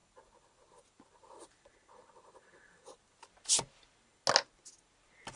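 Pencil sketching on sketchbook paper in soft scratchy strokes. About three and a half seconds in come two brief loud scuffs, and near the end a rubber eraser rubs back and forth over the paper.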